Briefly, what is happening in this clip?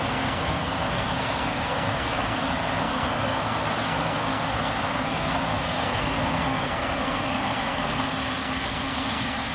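Claas Lexion 540 combine harvester running under load while cutting and threshing oilseed rape: a steady, dense engine and machinery noise.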